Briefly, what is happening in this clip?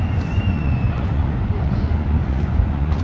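Steady low rumble of city traffic.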